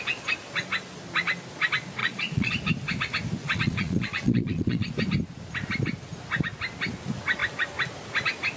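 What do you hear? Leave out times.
Birds calling: long runs of rapid, high-pitched chattering notes, with stretches of lower, rapidly pulsed calls in between.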